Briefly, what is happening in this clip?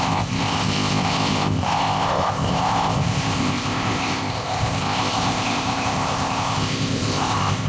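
Several compact demolition-derby cars' engines revving hard at once, pitches rising and falling, with repeated sharp crunching impacts as the cars ram into each other.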